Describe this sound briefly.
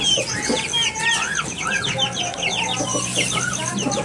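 A flock of young chicks peeping in many quick, overlapping high chirps, mixed with chicken clucking.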